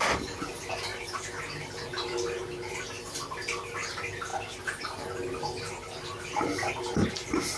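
A man sipping beer from a glass, with faint slurping and swallowing over a low steady hum. A sharp click comes just after the start, and a few small knocks near the end.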